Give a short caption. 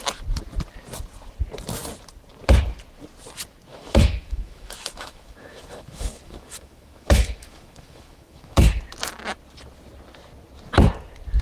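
Fiskars axe chopping into the trunk of a small standing tree.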